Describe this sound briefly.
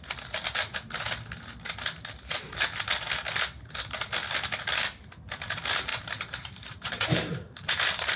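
Peak Cube S3R 3x3 speedcube being turned fast during a timed solve: rapid clicking and clacking of its plastic layers, with a few short pauses.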